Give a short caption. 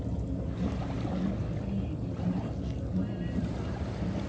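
Low, steady outdoor wind rumble, with faint distant voices now and then.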